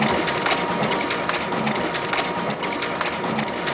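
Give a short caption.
Office photocopier running, its paper-feed mechanism working in a regular repeating rhythm over a steady whine.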